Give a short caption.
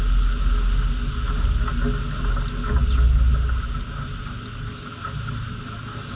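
Outdoor ambience dominated by a low, uneven rumble of wind buffeting the microphone, swelling and easing several times. Under it runs a steady thin high drone, with a few faint ticks.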